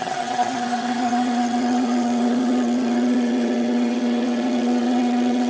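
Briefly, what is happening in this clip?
CNC gantry mill's spindle driving a 1/2-inch two-flute carbide end mill at 8000 RPM through 6061 aluminium under flood coolant, in a full-depth traditional (non-high-speed) cut: a loud, steady pitched cutting tone with overtones, set by the teeth biting the metal.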